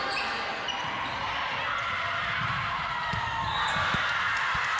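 Indoor volleyball rally on a hardwood court: short thuds of the ball being played and players' feet hitting the floor, over steady voices and chatter in the gym.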